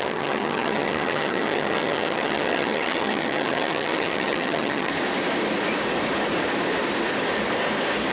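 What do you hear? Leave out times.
Freight cars (flatcars, tank cars and covered hoppers) rolling past on steel rails.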